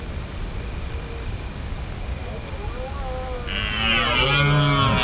Sound effects > Animals
250910 22h44 Gergueil D104 - Brame
Subject : Stag bellowing in Gergueil. Sennheiser MKE600 with stock windcover. P48, no filter. A manfroto monopod was used. Weather : Processing : Trimmed and normalised in Audacity. Notes : Electric poles were close. So there's a slight buzz :/ Other spots we tried didn't have much activity or too much wind.